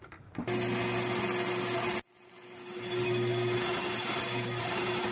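Bandsaw running with a steady motor hum while cutting a thin wooden strip. The sound starts suddenly about a second in, cuts off abruptly just past two seconds in, then builds back up over about a second and runs on.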